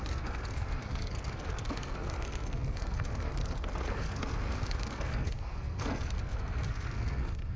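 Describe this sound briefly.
Wind buffeting the microphone over the rolling noise of mountain bike tyres on a dirt trail, with scattered knocks and rattles from the bike over rough ground.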